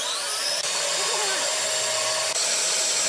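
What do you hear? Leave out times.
Band saw running and cutting a wooden block along a curve.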